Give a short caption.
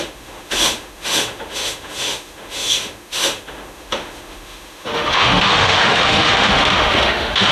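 Straw broom sweeping a wooden floor.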